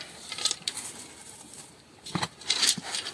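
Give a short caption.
A hand scooping through dry bran and feed pellets in a metal basin, making grainy rustling scrapes in a few bursts.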